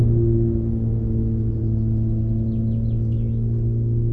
Saint-Nicolas-de-Bliquetuit, France - Brotonne bridge
The Brotonne bridge, recorded inside the bridge. This is an extremely quiet bridge compared to the Tancarville and Normandie ones, the only two other bridges above the Seine river. No trucks here, it's so quiet !
July 2016